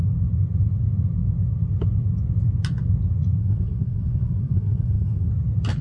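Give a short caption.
Steady low background rumble, with a few faint scattered clicks and taps.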